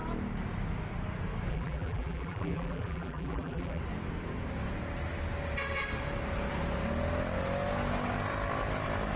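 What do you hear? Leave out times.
Busy city road traffic: vehicle engines running and horns honking.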